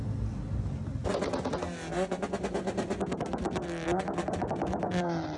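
Modified Honda Civic's aftermarket exhaust crackling and popping in rapid strings of sharp bangs while the engine is revved up and down. This starts about half a second in after a steady engine note and lasts about four seconds, then falls back to a quieter run.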